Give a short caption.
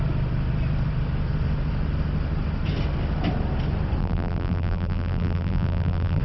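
A large truck engine running steadily.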